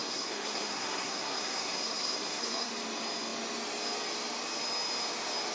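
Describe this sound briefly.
Hoover Max Extract All-Terrain carpet cleaner running steadily on carpet: its loud suction motor drones with a steady high whistle over it as the machine is worked over the carpet.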